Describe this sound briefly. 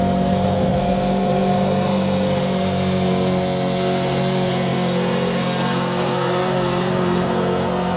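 Dodge Ram pickup's engine at full throttle, dragging a truck-pulling sled.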